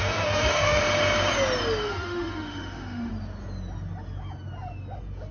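Vacuum cleaner running with a steady whine, then switched off about one and a half seconds in, its motor pitch falling as it spins down and fades.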